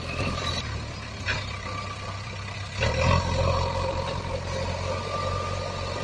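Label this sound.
engine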